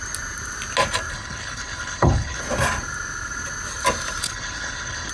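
Metal spoon clinking against a stainless steel saucepan about four times, the first loudest, as it pushes butter, brown sugar and golden syrup around in the pan.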